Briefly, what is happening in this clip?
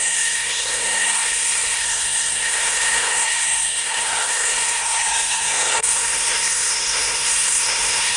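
Chainsaw cutting a groove into ice.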